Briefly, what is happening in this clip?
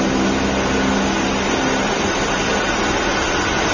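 Steady whooshing of the hall's electric wall fans and air-conditioning units, with a faint steady high whine running through it.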